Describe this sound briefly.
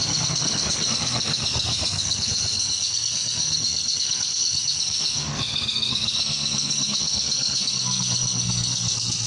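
Caged long-tailed shrike (cendet) giving a long, unbroken, high, rapidly warbling trill over a steady low hum.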